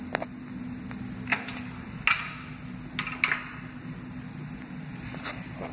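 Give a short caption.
Steady low hum of the restroom's ventilation.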